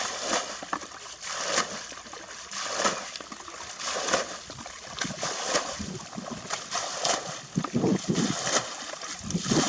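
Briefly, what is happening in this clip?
Muddy ditch water being bailed with a plastic bucket: repeated scoops and splashes as each bucketful is thrown out, in a quick steady rhythm.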